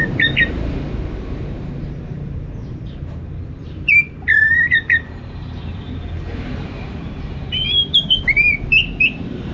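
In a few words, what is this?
thrush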